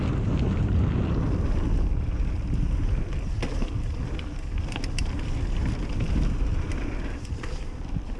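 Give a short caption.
Mountain bike riding fast down a dirt and gravel trail: wind buffeting the microphone, tyres rolling over loose ground, and the bike clattering over bumps in many short knocks.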